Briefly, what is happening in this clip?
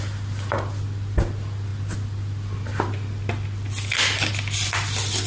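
Sketchbook pages being turned and rustled, with crinkling and small clicks and taps as things are handled on the table.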